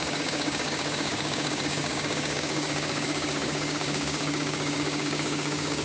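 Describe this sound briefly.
Maxi roll paper rewinding machine running with a steady mechanical hum, several constant tones and a high hiss.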